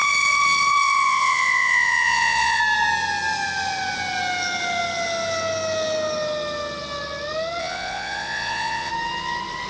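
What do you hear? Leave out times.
Fire engine siren wailing: its pitch slides slowly down, sweeps back up fast, holds high.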